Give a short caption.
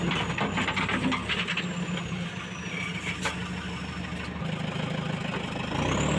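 JCB backhoe loader's diesel engine running as the backhoe works, heard from inside the cab.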